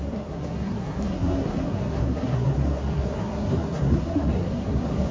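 Inside a Class 720 Aventra electric multiple unit running along the line: a steady low rumble of the wheels on the track, with a faint steady hum above it.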